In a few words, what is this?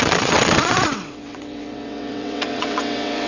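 impact wrench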